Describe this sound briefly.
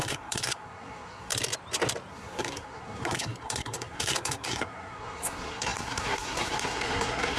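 Rapid, irregular clicking of many camera shutters.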